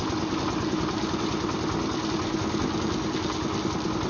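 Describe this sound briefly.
Engine of a portable concrete mixer running steadily.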